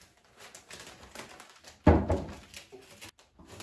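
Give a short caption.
Frisket masking film being peeled off a painted canvas by hand: irregular crackling and rustling of the thin plastic sheet.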